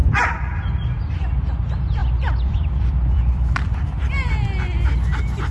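Short animal calls, a few of them falling in pitch about four seconds in, over a steady low rumble, with a thump at the very start.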